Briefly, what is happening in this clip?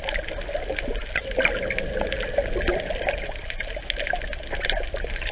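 Underwater sound picked up by a GoPro in its waterproof housing: muffled gurgling and sloshing water, with many scattered sharp clicks.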